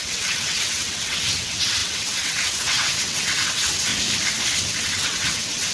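Rain falling steadily in a cyclone downpour, a constant hiss with a low rumble underneath.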